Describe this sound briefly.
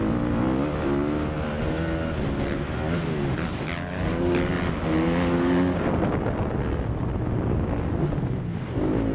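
Motocross bike engine revving hard at close range, its pitch climbing and dropping again and again as the throttle is worked through corners and gear changes, heard through a helmet-mounted camera.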